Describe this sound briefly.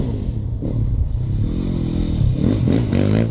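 Trials sidecar outfit's motorcycle engine revving hard as its rear wheel spins in loose dirt.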